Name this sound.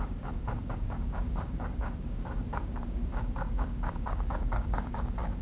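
paintbrush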